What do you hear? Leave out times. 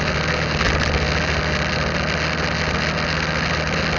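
Motorbike engine running steadily at cruising speed, with steady wind and road noise.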